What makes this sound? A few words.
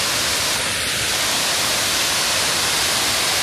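waterfall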